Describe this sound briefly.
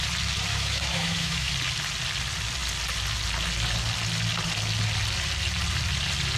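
Lizardfish pieces sizzling steadily as they fry in hot oil in a wok, with a few faint clicks.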